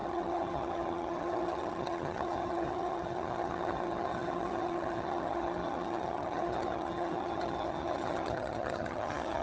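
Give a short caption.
Electric scooter motor whining at a steady pitch while riding, over rumbling tyre and wind noise.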